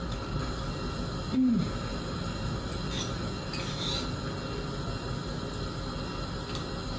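Eating from a bowl with a spoon: a short, falling "mm" of enjoyment about one and a half seconds in, the loudest sound. A few faint clicks of the spoon against the bowl follow.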